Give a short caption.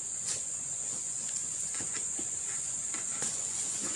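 Insects droning steadily at one high pitch.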